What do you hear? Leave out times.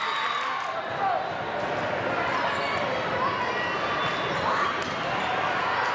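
Indoor volleyball rally in a large echoing gym: a steady mix of player and spectator voices, sneakers squeaking on the hardwood floor, and the sharp smack of the ball being hit and landing.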